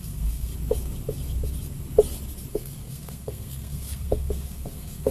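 Dry-erase marker writing on a whiteboard: a run of short, faint, irregular squeaks as the words are written.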